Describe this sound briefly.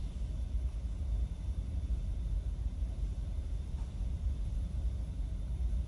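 Ambience aboard a car ferry underway.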